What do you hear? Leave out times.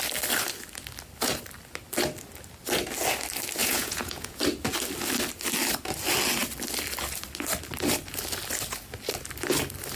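Hands squishing, pressing and kneading a large mass of glossy slime, with irregular wet crackling and sharp clicks and pops as trapped air is squeezed out.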